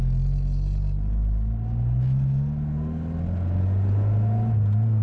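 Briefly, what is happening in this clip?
Turbocharged Honda B18B four-cylinder engine pulling hard under load, heard from inside the car's cabin.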